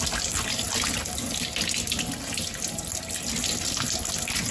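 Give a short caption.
Kitchen tap running onto a corn cob being rubbed clean by hand over a sink, a steady splashing of water with small irregular spatters.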